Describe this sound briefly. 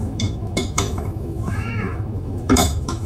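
Adjustable steel wrench clinking against the metal priming plug of a jet water pump as the plug is tightened after the pump has been filled with water to prime it: irregular sharp metallic clinks.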